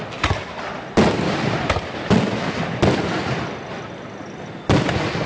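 Aerial fireworks shells bursting overhead: six sharp booms at uneven spacing, each trailing off in an echo, with a longer gap before the last one near the end.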